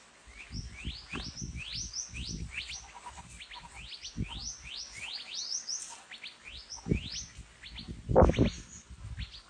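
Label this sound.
bird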